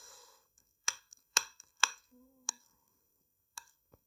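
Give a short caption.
A metal spoon clinks and scrapes against a plate while scooping up rice.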